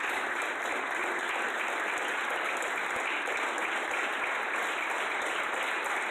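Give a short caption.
Audience applauding steadily, welcoming a string ensemble as it walks on to play.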